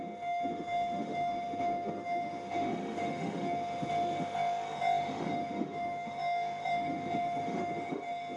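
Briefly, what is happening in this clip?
Japanese level-crossing warning bell ringing in steady repeated strokes while a Kintetsu electric train crosses.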